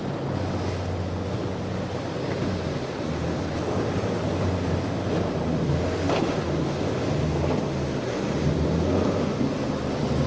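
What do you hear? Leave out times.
Wind buffeting the microphone over surf, with boat engines running low and steady underneath. Three sharp slaps cut through.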